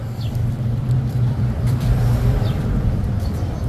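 Street traffic: a motor vehicle's engine running nearby, a steady low hum.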